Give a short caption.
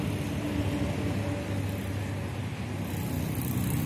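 Two electric boom barrier arms lowering to closed.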